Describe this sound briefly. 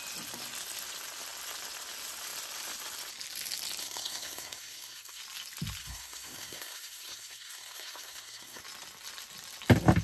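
Sausages sizzling steadily in hot fat in a cast-iron skillet.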